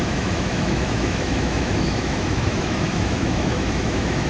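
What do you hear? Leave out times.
Steady rumble of a commuter train coach running at speed, heard from inside the car: wheels rolling on the rails, with no breaks or rail-joint clicks standing out.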